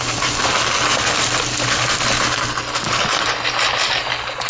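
Rice frying in a stainless steel pan with leftover spicy seafood-stew sauce: a steady crackling sizzle, with scrapes and taps of a silicone spatula stirring it and a few sharper clicks near the end.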